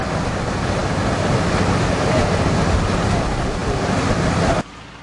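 Motorboat under way: a steady engine note mixed with rushing wind and water. It cuts off abruptly near the end.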